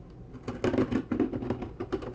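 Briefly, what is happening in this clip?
A blade cutting open a cardboard box through string-reinforced paper packing tape.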